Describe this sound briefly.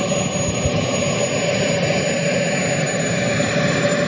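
Small gas-turbine engine of a radio-controlled model jet running at low power as the model taxis: a steady high whistle over a rushing hiss.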